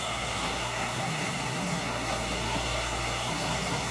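ACE Hydra mobile crane's diesel engine running steadily as the crane drives slowly across the field.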